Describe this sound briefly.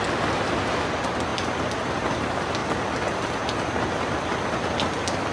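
Heavy rain falling steadily on a metal roof.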